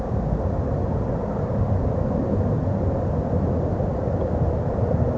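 Steady low rumble of outdoor background noise with no distinct events, swelling briefly near the end.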